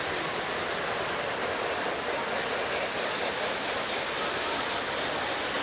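Steady, even din of a crowded hall, many voices blurred together, with O-scale three-rail model trains running on the layout.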